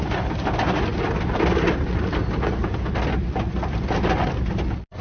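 Heavy rain falling on a moving car, heard from inside the cabin over a steady low road rumble. The sound cuts out for an instant near the end.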